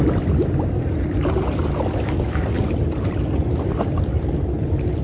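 Steady low rumble of harbour background noise, with a few faint scattered ticks.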